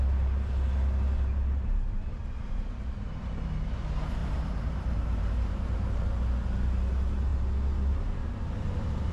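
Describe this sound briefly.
Refuse truck's diesel engine running as the truck drives, its engine note shifting up and down several times, with road noise.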